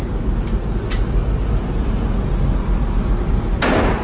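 One loud semi-automatic pistol shot in an indoor shooting range near the end, with a fainter crack about a second in, over a steady low rumble.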